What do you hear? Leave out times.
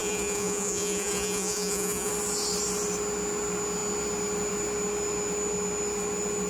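Gerber Sabre 408 CNC router planing its spoilboard: the spindle and surfacing cutter running steadily under load, with a dust collector drawing air through the hose at the cutter. A loud, even rushing noise with a steady high-pitched whine throughout.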